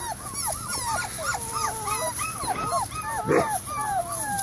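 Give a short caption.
Akita puppies whining and yelping.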